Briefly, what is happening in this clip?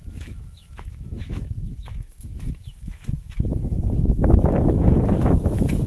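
Footsteps crunching through dry grass with wind rumbling on the microphone.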